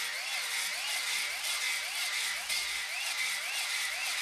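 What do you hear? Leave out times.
Cordless drill spinning a Flex-Hone ball hone inside an oiled cylinder bore of a cast-iron LQ9 6.0 V8 block, honing the wall to clean up pitting.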